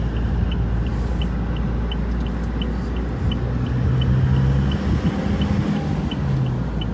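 Steady low rumble of a Toyota car driving, heard from inside the cabin: engine and road noise, with the engine hum growing stronger for a second or two in the middle. A light regular ticking about three times a second runs under it.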